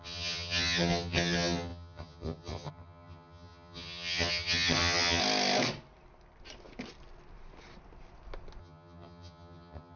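Ridgid cordless drill driving screws into the frame of an RV water heater door. The motor whines up and down in two spells, the second starting about three and a half seconds in and lasting nearly two seconds. Small clicks of handling follow.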